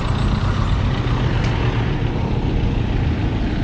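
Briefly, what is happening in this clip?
Street traffic: a steady rumble of vehicle engines and tyres. Late on, one nearby engine's pitch climbs as it draws near or speeds up.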